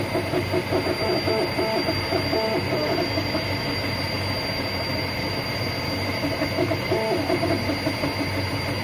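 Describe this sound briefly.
Anet A6 3D printer running mid-print: its stepper motors whine in shifting, gliding pitches as the print head moves, over the steady hiss and high tones of its cooling fans.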